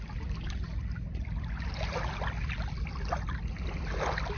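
Small lake waves lapping and splashing at the water's edge, with a few clearer splashes. Wind buffets the microphone with a heavy, fluttering low rumble throughout.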